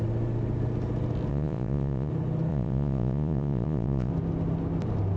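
Car engine droning steadily while driving, heard from inside the cabin; its note drops a little about five seconds in.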